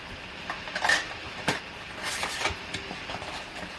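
Cardboard trading-card mega box being opened by hand. A sharp snap of cardboard about a second in, a smaller click, then a brief rustle of cardboard sliding as the inner sleeve is pulled out.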